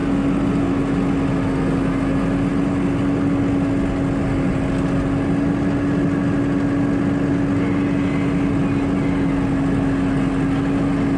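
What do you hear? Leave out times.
Tractor engine running steadily at a constant pitch while the tractor drives with a round bale on its front loader.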